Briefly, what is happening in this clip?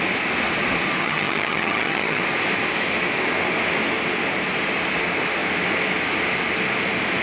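Airbus A321neo's jet engines running at low taxi power: a steady, loud rushing whine with a strong hiss.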